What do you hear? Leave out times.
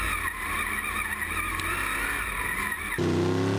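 Mega truck's race engine under hard throttle, first heard from inside the open cab as a steady loud drone with a high whine.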